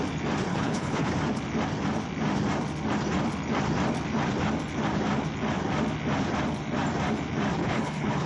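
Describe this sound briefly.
Kubota small square baler running off a tractor, its plunger and knotter knocking over and over as it packs rice straw into bales, over the steady running of the tractor engine.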